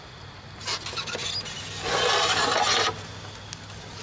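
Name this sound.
molten aluminium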